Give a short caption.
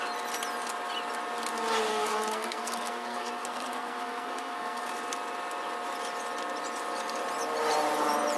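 Cut heat-transfer vinyl being peeled off its carrier sheet by hand, a scratchy crinkling rustle of plastic film, over a steady hum of several tones.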